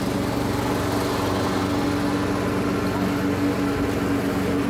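Lawn mower running steadily, with an even, unchanging pitch.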